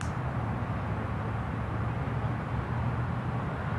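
Steady outdoor background noise, a low hum under a hiss, with one short sharp tap just after the start.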